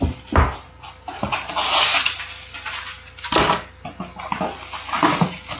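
Plastic wrapping rustling and crinkling as a wrapped warmer piece is handled, with a few sharp knocks of the pieces and box, one right at the start, one just after, and one about halfway.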